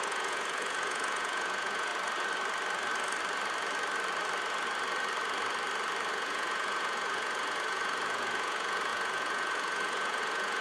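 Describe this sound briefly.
8mm film projector running: a steady mechanical whir with a constant high whine, unchanging throughout.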